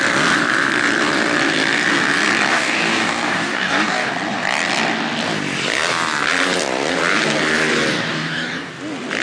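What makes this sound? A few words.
dirt bike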